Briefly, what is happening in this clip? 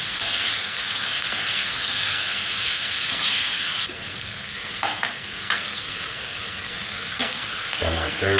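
Pork and onions frying in hot oil in a wok, a steady sizzle.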